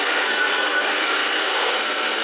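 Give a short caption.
Wood-Mizer board edger running and ripping a board, a steady machine sound with whining tones.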